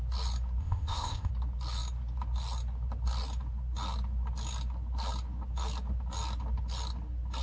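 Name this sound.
ratchet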